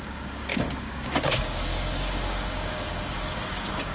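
A car's power window motor running steadily for about two and a half seconds, lowering the driver's window, over the low hum of the car running. It is preceded by a couple of short clicks about a second in.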